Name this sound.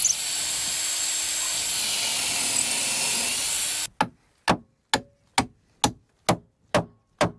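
power tool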